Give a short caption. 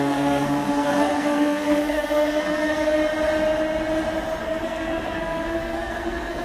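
Budd/Mafersa Série 1100 electric multiple unit pulling away, its traction motors whining and rising slowly in pitch as it gathers speed, over steady wheel-on-rail rumble. A few sharp clicks come from the wheels running over the track.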